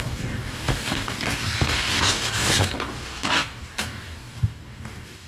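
Rustling, shuffling and scattered light knocks from a large congregation settling down, dying away toward the end.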